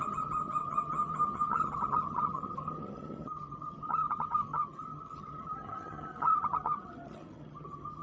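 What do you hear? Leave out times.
Zebra dove (local perkutut) cooing.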